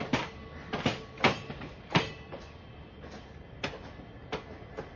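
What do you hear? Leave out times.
Indian Railways passenger coaches rolling past on departure, their wheels clacking over the rail joints in groups of sharp knocks over a steady rumble, with a faint wheel squeal underneath.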